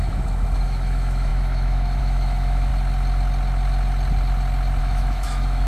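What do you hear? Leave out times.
Heavy military cargo truck's diesel engine running steadily at idle.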